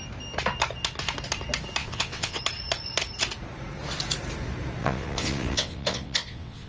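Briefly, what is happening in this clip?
Irregular metallic clinks and knocks of steel sheet and strips being cut on a hand lever shear and handled, over a low workshop hum.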